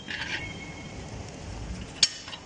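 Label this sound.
metal fittings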